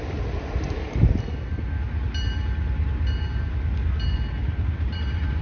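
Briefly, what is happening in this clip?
Diesel locomotive horn sounding a multi-note chord as the train approaches.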